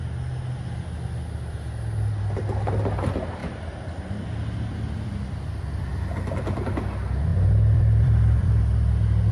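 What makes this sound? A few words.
road traffic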